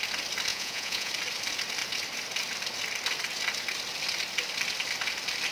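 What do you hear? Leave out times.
Steady rain falling on a wet flat concrete rooftop: an even hiss of fine drop patter.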